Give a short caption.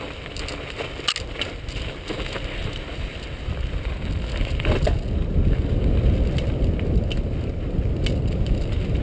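Mountain bike riding down a dirt single-track trail, close to the bike.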